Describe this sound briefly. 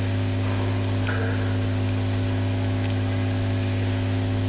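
Steady electrical mains hum on the recording, a low buzz with a row of overtones above it, unchanged throughout, with a few very faint ticks.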